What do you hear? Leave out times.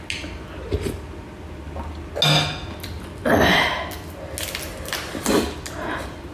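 Close-up eating sounds: fingers picking and pressing food on a plate, with scattered small clicks and soft handling noises.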